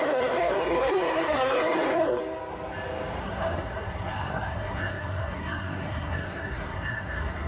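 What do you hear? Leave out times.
Trains running through a station.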